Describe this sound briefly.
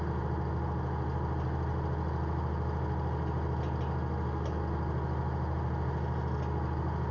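Oliver 1855 tractor engine running steadily at an even speed.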